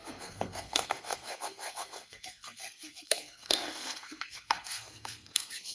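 Sharp hobby knife cutting V-grooves into foam board: faint, irregular scratching and creaking of the blade through the foam, with one sharper click about three seconds in.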